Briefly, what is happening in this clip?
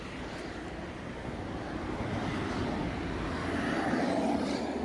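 A road vehicle passing on the street.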